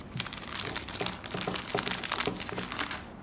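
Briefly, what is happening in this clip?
Clear plastic packaging bags crinkling in bursts as they are handled.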